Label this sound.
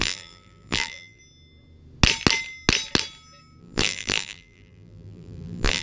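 rifle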